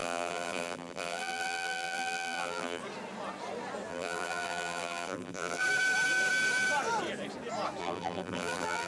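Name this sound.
air lifting bag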